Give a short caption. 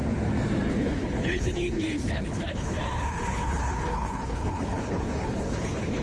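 A long freight train's cars, lumber-loaded flatcars and boxcars, rolling past at close range: a loud, steady rumble and clatter of steel wheels on the rail that keeps going without a break.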